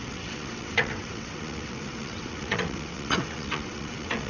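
Diesel engine of a UD Trucks boom truck idling steadily, with a handful of short sharp clicks and knocks over it.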